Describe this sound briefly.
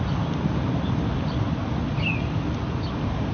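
Steady high-pitched insect drone.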